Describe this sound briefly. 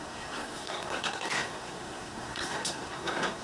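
Champagne cork batted about on a hardwood floor by a kitten: irregular light taps and clatters of cork and paws on wood.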